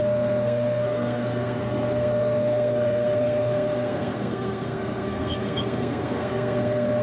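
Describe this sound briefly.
Haas DS-30Y CNC lathe running with its spindle and chuck spinning at steady speed.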